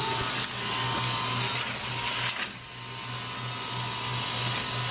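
A soda vending machine's vend motor runs for about five seconds on the water column, with a steady whine. It sounds like it is struggling, louder for the first half and a little quieter before it cuts off near the end. The water bottles are getting stuck in the column and not dropping.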